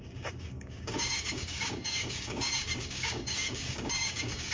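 Old office printer running, a rhythmic rasping of about two or three strokes a second that starts about a second in, over a steady low hum.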